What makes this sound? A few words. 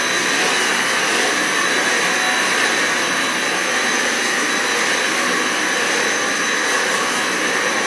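vacuum cleaner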